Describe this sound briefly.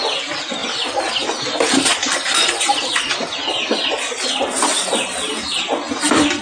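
Small plastic clicks and rustles as a headlight bulb and its socket are handled and refitted in a scooter's front fairing.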